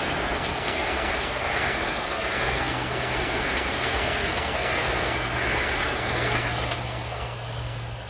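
South Western Railway electric multiple-unit train passing close by, a steady rumble of wheels on rail with faint regular clicks, dropping away near the end as the last carriage goes past.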